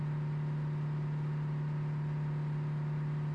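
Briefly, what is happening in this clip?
Old belt-driven circular sawmill running at steady speed while the large circular blade saws a big poplar log into boards. A constant loud hum from the mill's power unit sits under a steady hiss of cutting.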